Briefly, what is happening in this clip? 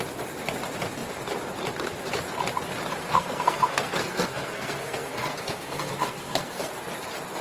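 G-gauge live-steam model locomotive running with its train: a steady soft hiss with light, rapid clicking from the wheels on the track.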